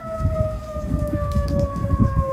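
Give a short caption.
Outdoor tornado warning siren holding a steady tone.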